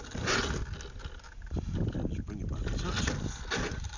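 Radio-controlled rock crawler's electric motor and geared drivetrain whirring as it crawls slowly up a rock face, with irregular wind buffeting on the microphone.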